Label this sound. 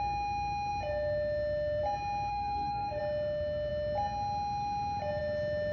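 crossing siren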